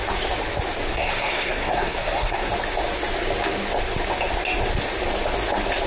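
A few light clicks of a steel spoon against a kadai as salt is sprinkled over shredded cabbage and moong dal, over a faint steady hiss of the pan cooking on the stove.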